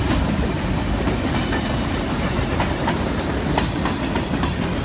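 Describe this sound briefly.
Union Pacific freight train cars rolling steadily past, a loud, even rumble with wheels clacking over the rail joints.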